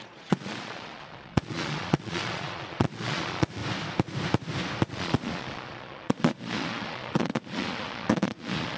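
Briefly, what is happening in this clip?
Senatore Fireworks daylight salute shells bursting overhead in a rapid, irregular string of about two dozen sharp bangs, some in quick pairs and triplets, each trailing an echoing rumble.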